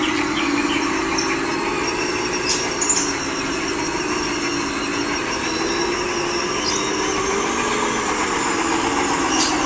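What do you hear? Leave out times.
RC truck running with a simulated diesel engine sound from its ESP32 sound module, a steady engine-like drone that rises and falls in pitch as the truck is driven.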